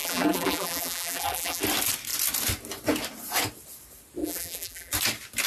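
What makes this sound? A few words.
paper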